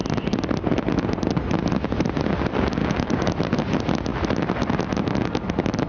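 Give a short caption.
Large fireworks display at full barrage: many shells bursting in rapid succession, a dense run of bangs and crackling over a low rumble.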